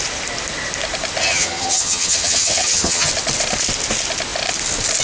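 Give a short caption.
Two Birman kittens scrabbling about while batting at a feather teaser wand: a run of light, irregular taps and scratches from paws on the floor covering, with the toy rustling.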